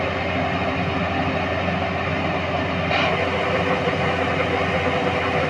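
Yanmar rice combine harvester running steadily, its engine and threshing machinery humming at an even level while it unloads grain through its auger spout.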